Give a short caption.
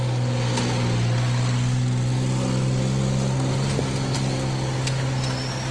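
Motorcycle engine idling with an even hum.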